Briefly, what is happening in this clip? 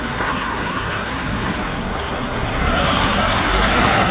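A motor vehicle going by.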